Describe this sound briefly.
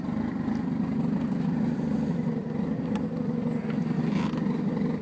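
Bayliner Capri's Ford 2.3-litre (Pinto) four-cylinder sterndrive engine started on the key.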